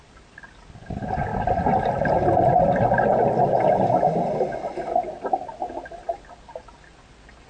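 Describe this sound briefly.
A scuba diver's exhaled air bubbling out of the regulator, heard underwater.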